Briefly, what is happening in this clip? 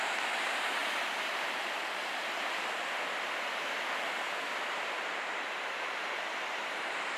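Waterfall plunging into a rocky pool: a steady roar of falling water.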